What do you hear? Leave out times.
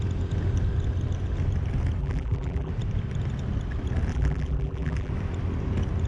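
Motorbike engine running steadily while riding through traffic, with wind noise on the microphone.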